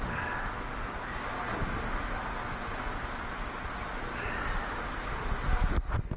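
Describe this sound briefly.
Steady rushing noise.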